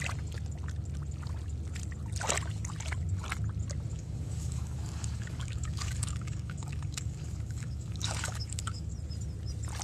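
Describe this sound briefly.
Shallow muddy paddy water sloshing and splashing as hands and a bamboo basket scoop through it for small fish, in irregular splashes and trickles. A steady low rumble runs underneath.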